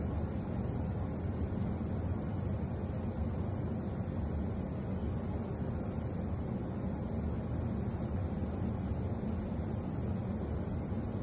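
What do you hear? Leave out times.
Steady rumble and rush of airflow and engine noise inside an Airbus A220 flight deck on approach, even and unbroken, heaviest in the low range, with a faint steady hum above it.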